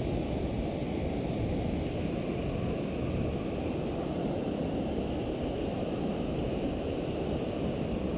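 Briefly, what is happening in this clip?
Steady rushing of water pouring through the open spillway gates of a dam, mixed with wind buffeting the microphone.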